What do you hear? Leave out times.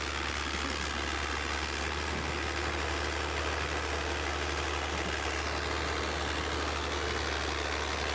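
Crawler bulldozer's diesel engine running steadily as the machine works its blade through earth and roots.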